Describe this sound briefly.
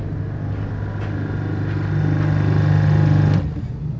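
Electric pressure washer's motor and pump running with a steady hum that grows louder.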